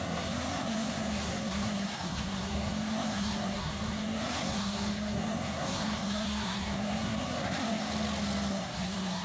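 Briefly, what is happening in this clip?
Rayco RG74T-R tracked stump grinder's diesel engine running steadily under load while its cutter wheel grinds into a tree stump.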